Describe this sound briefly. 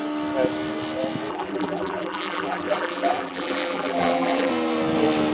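A radio-controlled P-51 Mustang model's O.S. 95 engine and propeller, flying overhead as a steady pitched drone. Its pitch rises and falls as the plane passes and changes speed.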